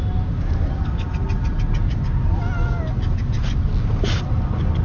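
Domestic cat meowing: a short call at the start and a longer, wavering meow about two and a half seconds in, from a stray cat begging for food.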